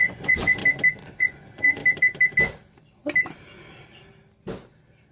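Frigidaire range control panel beeping at each key press: about a dozen short, high, identical beeps in two quick runs and one more a little later, as the bake temperature is stepped up from 350 to 400 degrees. A single knock comes near the end.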